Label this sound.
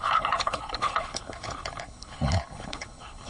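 chewing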